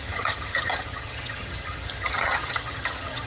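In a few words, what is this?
rustle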